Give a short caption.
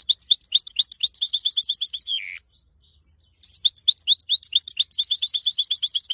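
Goldfinch × canary hybrid (a goldfinch mule) singing.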